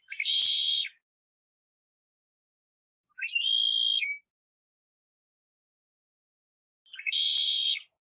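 Male red-winged blackbird singing: three short, harsh trilled phrases, each about a second long and about three seconds apart, the middle one shaped differently from the first and last.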